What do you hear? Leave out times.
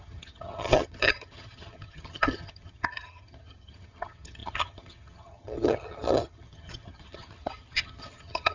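Close-miked eating of spicy noodle soup.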